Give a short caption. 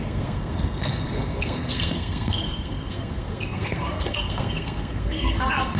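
Basketball bouncing on an outdoor hard court during a pickup game: irregular sharp thuds of the ball, with players' voices calling out between them.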